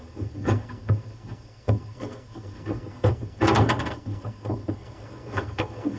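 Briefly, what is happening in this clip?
Irregular plastic clicks, knocks and scraping as a GE refrigerator's replacement evaporator fan motor and its wiring quick-connect plug are worked by hand into a tight plastic mount, over a steady low hum.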